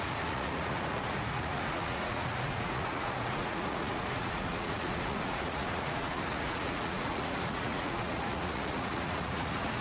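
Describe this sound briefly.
Steady, loud rushing hiss of car-wash spray equipment, unbroken throughout.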